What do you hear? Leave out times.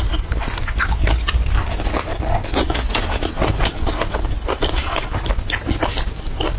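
Close-miked chewing and crunching of food by a person eating, with many short sharp clicks and crunches coming in a dense, irregular run.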